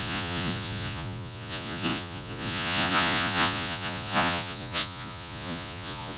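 Irregular rustling and crackling of leaves and twigs, with a sharp crack about four and a half seconds in.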